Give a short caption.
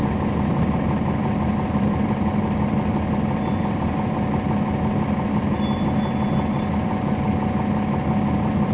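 A 2011 NABI 40-SFW transit bus's Cummins ISL9 diesel engine heard from on board, running at a steady, unchanging speed. Faint high whistling tones come and go over it.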